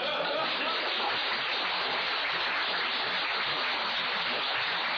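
Audience applauding, a dense steady clapping that carries on without a break.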